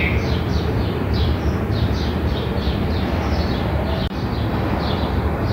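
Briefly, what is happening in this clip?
Birds chirping: a dense, rapid twittering.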